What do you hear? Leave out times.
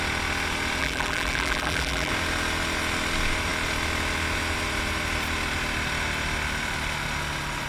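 Yamaha MT-03's 660cc single-cylinder engine running on the move, its pitch rising and falling with the throttle.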